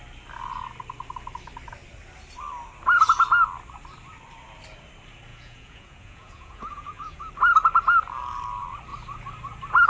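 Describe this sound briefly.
Zebra dove (perkutut) cooing: repeated phrases of quick, short coo notes, some phrases much louder than the softer, evenly spaced runs of notes between them.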